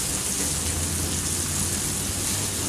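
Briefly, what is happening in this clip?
Steady hiss of rain falling, mixed with steak frying in butter in a pan on a portable butane camp stove.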